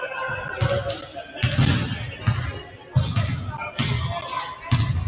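Basketball bouncing on a hardwood gym floor, about six thuds roughly a second apart, with voices chattering in the background.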